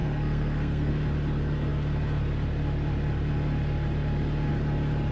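Quad bike engine running at a steady speed while riding. The pitch and level stay constant throughout.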